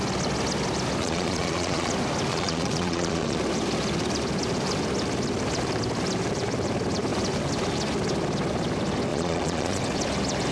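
Merlin helicopter's three turbine engines and rotor running steadily and loudly while it hovers and sets down, with a fast, regular beat from the rotor blades.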